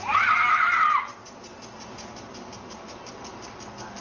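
A child's high-pitched squeal, lasting about a second and rising then falling, right at the start, then a faint steady hiss with fast, even ticking.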